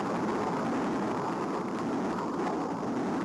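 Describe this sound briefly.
Jet fighter in flight: a steady, even rush of engine noise with no distinct tone.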